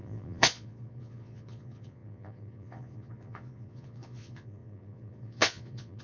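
Pneumatic finish nailer firing twice into one-by-two wood strips, one sharp shot about half a second in and another near the end, with light clicks and knocks of the boards being handled between. A steady low hum runs underneath and stops shortly before the end.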